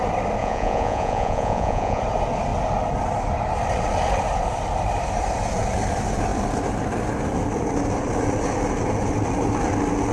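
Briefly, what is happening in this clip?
Running sound aboard a TWR Rinkai Line 70-000 series electric train fitted with Mitsubishi GTO-VVVF traction equipment: a steady, loud rumble of wheels and running gear on the track.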